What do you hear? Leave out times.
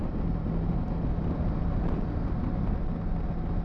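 Kawasaki Versys 650's parallel-twin engine running steadily at highway cruising speed, with a constant low hum and heavy wind rumble on the microphone.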